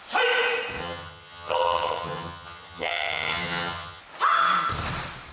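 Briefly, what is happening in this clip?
Karate class drilling punches in unison: each punch is marked by a short, sharp shout and a low thud on the wooden floor.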